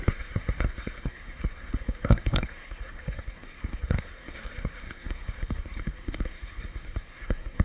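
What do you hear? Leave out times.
Bicycle rolling down a gravel track: steady tyre noise on the gravel with frequent irregular knocks and rattles over the bumps.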